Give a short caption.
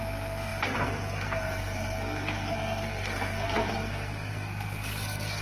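Cat E120B hydraulic excavator working, its diesel engine running steadily under a thin steady whine, as it dumps sand into a truck bed. Scattered knocks and clanks break in several times.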